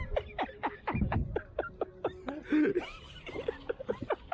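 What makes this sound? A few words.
laughter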